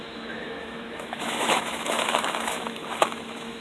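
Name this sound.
paper nest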